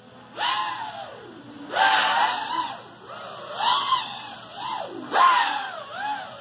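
Electric motor of a radio-controlled car whining in about six throttle bursts, its pitch rising and falling with each one.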